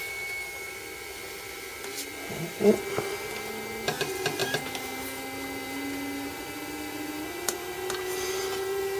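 Vinyl cutting plotter humming steadily while its spring-loaded knife head is pressed down by hand onto a registration mark. There is a sharp click about two and a half seconds in and a quick run of small clicks a second later. A faint whine slowly rises in pitch through the second half.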